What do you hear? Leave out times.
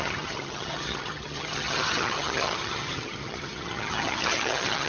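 Small waves lapping on a calm beach.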